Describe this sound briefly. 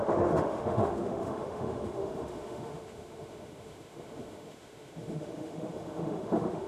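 Steady rain falling.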